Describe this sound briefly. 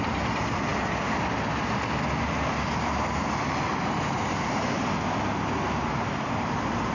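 Steady road traffic noise from a busy expressway: the continuous hiss of tyres with the low hum of car and truck engines, swelling now and then as heavier vehicles pass.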